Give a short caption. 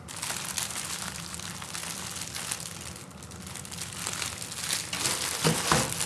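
A cardboard popcorn carton handled and opened by hand, with scattered sharp taps, tears and scrapes.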